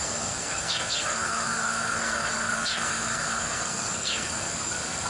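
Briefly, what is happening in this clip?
Dusk countryside chorus of calling birds and insects.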